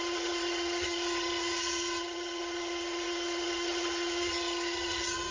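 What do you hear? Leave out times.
Jointer running as a rough, weathered cherry log is pushed across its cutterhead to flatten one face: a steady machine hum with louder stretches of the knives cutting into the wood.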